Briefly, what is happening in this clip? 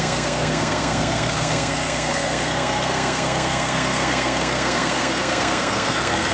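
ATV-mounted RAMMY flail mower running.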